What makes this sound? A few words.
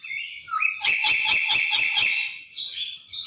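lory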